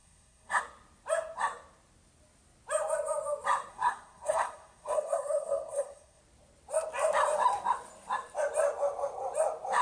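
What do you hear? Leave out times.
Dog barking over and over.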